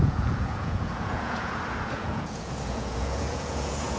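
Road traffic passing, a car's tyre noise swelling and fading about two seconds in, over a low wind rumble on the microphone.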